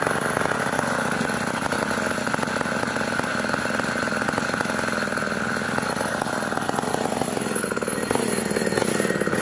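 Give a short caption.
A Chinese-made STIHL-branded two-stroke chainsaw ripping a log of ulin ironwood lengthwise.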